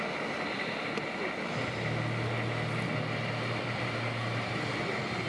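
Radio-controlled scale construction machines running: a steady low drone sets in about one and a half seconds in, over continuous background noise.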